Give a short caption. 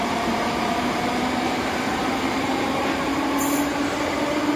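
DSB S-train electric multiple unit pulling out and accelerating, its traction motors giving a whine that keeps rising in pitch.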